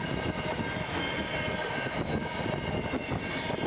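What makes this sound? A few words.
freight train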